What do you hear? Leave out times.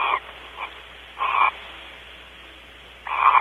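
Barn owl giving a long series of short hissing calls.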